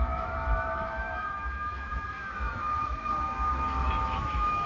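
Emergency vehicle siren wailing in the distance, its pitch climbing slowly and sliding back down, with a second, steadier siren tone coming and going underneath. Low traffic rumble runs beneath it.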